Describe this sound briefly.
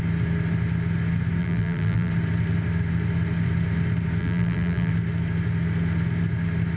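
Just Aircraft Highlander's engine and propeller droning steadily in flight, heard from inside the cockpit.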